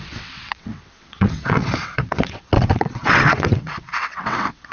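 A series of irregular knocks and bumps with some rustling in between.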